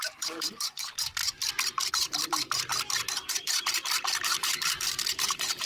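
Coil spring whisk beating raw eggs in a glazed clay bowl: fast, even clicking of the metal coil against the bowl, about eight strokes a second.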